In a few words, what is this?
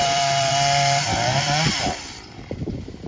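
engine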